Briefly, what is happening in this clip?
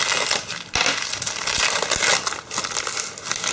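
Plastic packaging wrap crinkling and rustling as it is handled and unwrapped by hand.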